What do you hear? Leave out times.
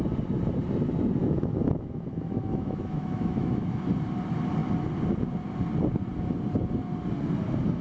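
Loud, steady machine noise of an ag plane being loaded from a tender truck's auger.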